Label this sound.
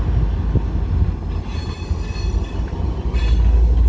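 passenger train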